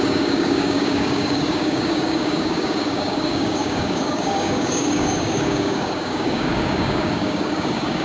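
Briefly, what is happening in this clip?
EP07 electric locomotive running close by.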